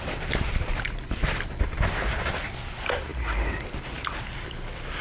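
A man chewing a mouthful of sandwich with his mouth closed, close to the microphone: soft, wet mouth clicks and smacks about once a second, the sharpest about three seconds in.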